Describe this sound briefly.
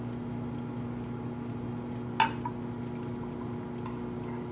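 A metal spoon clinks and scrapes against a small saucepan.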